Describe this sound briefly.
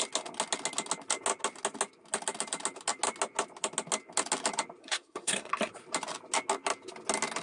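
Rapid run of ratcheting clicks as a one-handed bar clamp is pumped tight against an electric motor housing.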